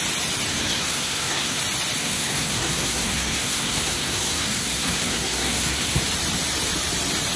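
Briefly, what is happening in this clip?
Small waterfall running full after rain.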